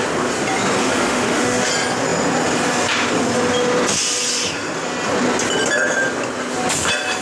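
Steady mechanical rumble and clatter with metallic clinks and knocks scattered through it.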